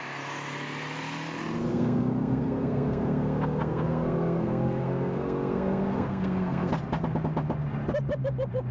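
Turbocharged B48 four-cylinder engine of a heavily modified Mini JCW Challenge 210 race car under hard driving, its pitch rising and dropping as it pulls through the gears. Near the end comes a rapid stutter of about half a dozen short pulses.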